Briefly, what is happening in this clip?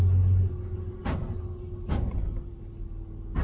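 Truck engine pulling away, heard from inside the cab.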